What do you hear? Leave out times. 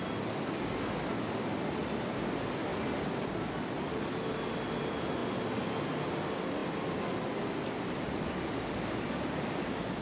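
Whitewater rapids of a river rushing steadily.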